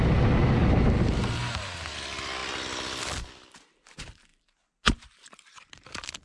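Ski-Doo Skandic snowmobile engine running, its pitch shifting, fading out about three seconds in. Then one sharp, loud crack about four and a half seconds in, a hatchet splitting a log, followed by a few light knocks of wood.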